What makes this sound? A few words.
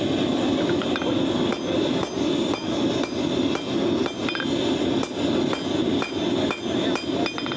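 hammer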